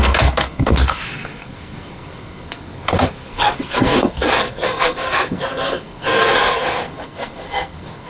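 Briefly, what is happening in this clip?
Typing on a computer keyboard.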